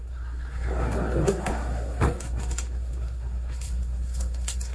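Metal sockets clinking and rattling as one is picked out of a socket tray, then a sharp click and a cluster of light metallic clicks as a socket and ratchet are worked on a shock absorber's top nut, over a steady low hum.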